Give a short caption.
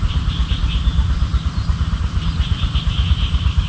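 Wind buffeting the microphone with an uneven low rumble, with a faint high chirring of insects or birds coming and going in the background.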